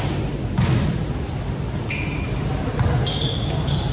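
Volleyball being struck during a rally: sharp slaps of the ball off hands and forearms, about a second in and again about three seconds in, ringing in a large gym. Short high squeaks of shoes on the court come in between.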